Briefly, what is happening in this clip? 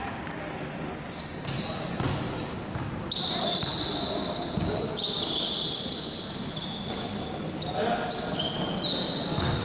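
Indoor basketball game: a ball bouncing on a hardwood court, sneakers squeaking in short high chirps, and players' indistinct shouts, all echoing in a large gym hall.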